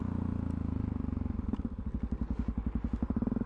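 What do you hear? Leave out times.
Supermoto motorcycle engine running while riding, heard from a helmet camera.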